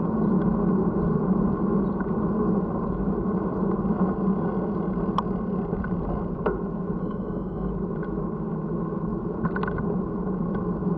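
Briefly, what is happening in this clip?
Steady road rumble and wind noise picked up by an action camera mounted on a moving bicycle, with a few sharp knocks as it jolts over bumps in the pavement.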